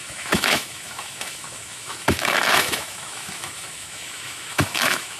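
Rotten sago-palm pith being dug into and broken apart by hand and blade: three short crunches, each starting with a sharp knock, about a half, two and a half and four and a half seconds in.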